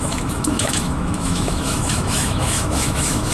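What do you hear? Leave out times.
Sponge scrubbing a soapy screen-door panel: repeated rubbing strokes that run on steadily for most of the time.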